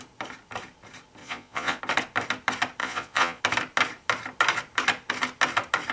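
Steel RCBS full-length resizing die being screwed down by hand into the threaded head of a single-stage reloading press: a rapid, even run of short metal clicks and scrapes, about four a second, as the threads turn. The die is being run down to touch the shell holder on the raised ram.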